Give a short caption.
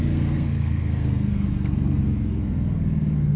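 Dodge Challenger R/T's V8 exhaust with the mid mufflers deleted, revving up and down under driving.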